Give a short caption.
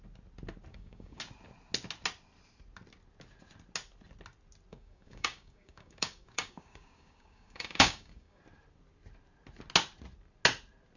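Plastic snap clips of a netbook's bottom cover clicking into place as fingers press along its side: about a dozen sharp clicks at irregular intervals.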